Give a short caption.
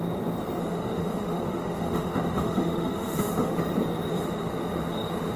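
A train running close by on the rails: a steady loud rolling noise with thin, high-pitched wheel squeal.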